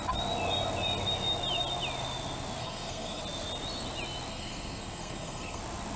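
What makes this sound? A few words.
turkey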